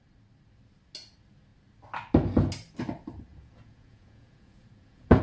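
Kitchen containers being handled and set down on a worktop: a brief scrape about a second in, then clattering knocks about two seconds in and again near the end.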